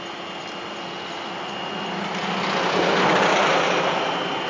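EA-6B Prowler's twin J52 turbojets running at a distance: a steady high whine, with a rush of jet noise that swells and fades about three seconds in.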